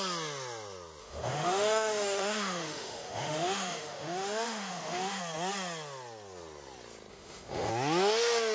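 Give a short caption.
Gas chainsaw cutting through fallen saplings and branches.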